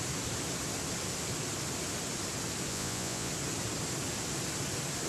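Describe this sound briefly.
Waterfall cascading over stepped rock ledges into a shallow pool: a loud, steady rush of falling water.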